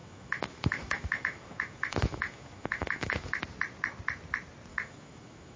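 Phone on-screen keyboard clicking with each key tap, a quick irregular run of clicks as a message is typed. Near the end, a message notification chime of a few steady notes rings out as a new message arrives.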